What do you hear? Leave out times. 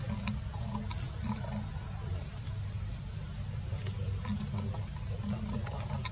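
Steady, unbroken high-pitched chorus of insects, such as crickets or cicadas, over a low steady rumble, with a few faint ticks.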